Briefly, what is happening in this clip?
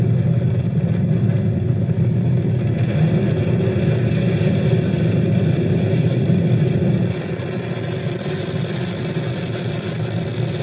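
Steady engine drone with a layer of hiss and some steady hum tones.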